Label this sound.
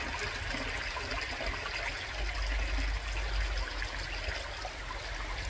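stream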